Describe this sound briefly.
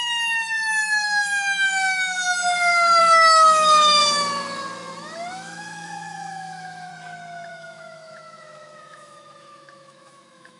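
Fire engine siren wailing: a rise in pitch.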